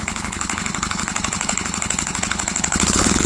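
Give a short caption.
Single-cylinder paper air engine idling through its homemade paper exhaust: a fast, even run of short exhaust puffs.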